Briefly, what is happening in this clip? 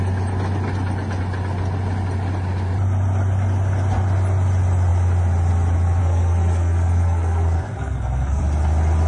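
Heavy diesel earthmoving machinery running.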